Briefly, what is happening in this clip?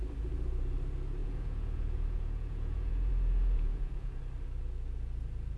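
Volkswagen 2.0 TSI turbocharged four-cylinder engine of a 2014 GTI running, with a knocking noise that the owner takes for slight rod knock.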